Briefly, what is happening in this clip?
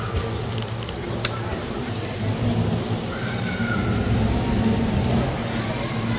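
Outdoor street sound with a steady low rumble of wind buffeting the microphone.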